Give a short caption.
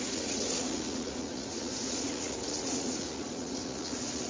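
Shampoo foam and water spraying onto a wet rug.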